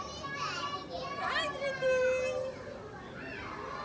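A young child's high-pitched, excited voice, rising sharply into a squeal about one and a half seconds in, then holding a long call, over background voices.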